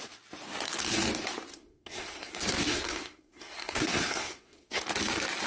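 A dry instant-noodle block cracking and crunching inside a sealed plastic Doshirak tray as a hand presses down on it, with the tray and its lid crinkling. It comes as five crunching presses about a second apart, breaking the noodles up without opening the pack.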